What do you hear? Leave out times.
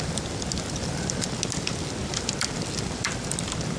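Wood fire of long leaning logs burning with a steady low hiss. Irregular sharp crackles and pops run through it, a few of them much louder than the rest.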